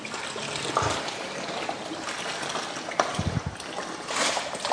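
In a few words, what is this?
pouring water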